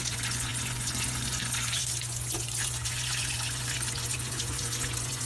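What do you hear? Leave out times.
Dirty carpet-cleaning wastewater pouring steadily from a hose onto a floor drain, splashing and foaming, with a steady low hum underneath.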